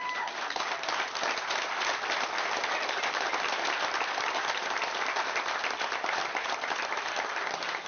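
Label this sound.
applause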